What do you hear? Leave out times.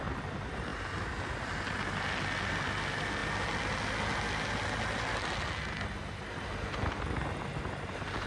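Bajaj Dominar 250 motorcycle's single-cylinder engine running under way at road speed, with heavy wind rush on the microphone.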